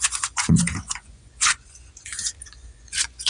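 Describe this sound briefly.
Hands squishing and stretching sticky slime, giving a dense run of wet clicks and crackles.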